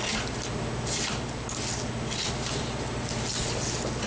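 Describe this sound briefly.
Carving knife cutting into a pine board.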